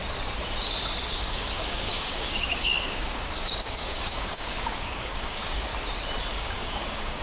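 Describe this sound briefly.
Rainforest ambience: many birds giving short, high calls and chirps, overlapping and scattered throughout, over a steady background hiss.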